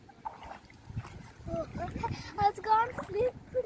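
Water splashing around bare feet wading in a shallow stream. In the second half a high voice cries out in short rising and falling calls as she slips and catches herself on a rock.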